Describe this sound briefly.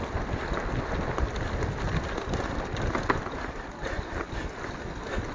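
Mountain bike rolling fast over a bumpy dirt trail: steady tyre rumble with scattered knocks and rattles from the bumps, and wind buffeting the microphone.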